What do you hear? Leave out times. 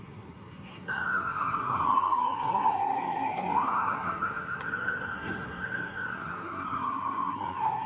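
An emergency vehicle's siren wailing loudly.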